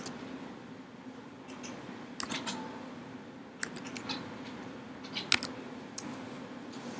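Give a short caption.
Scattered sharp clicks and taps of a laptop's mouse and keys as a video is opened, some single and some in quick pairs or clusters, over a faint steady hum in a quiet room.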